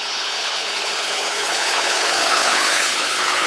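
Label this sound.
jet airliner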